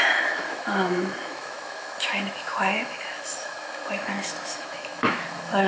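A woman speaking softly in a whisper, in short broken phrases, with one sharp click a little over five seconds in.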